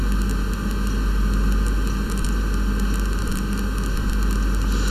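Steady hiss with a low electrical hum underneath: the background noise of a home recording setup, with nothing else sounding.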